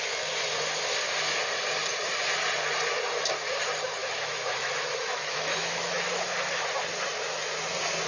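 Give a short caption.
Two pickup trucks, a Ford F-250 and a Nissan Navara, running their engines hard with wheels spinning in loose dirt, a steady mechanical note under a dense rushing noise of tyres and flung dirt.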